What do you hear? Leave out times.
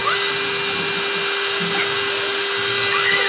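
Handheld hair dryer blowing over a wet watercolor painting to dry it: a steady rushing hiss with a constant motor hum.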